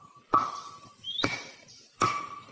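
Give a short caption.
A machete chopping into a green bamboo stem.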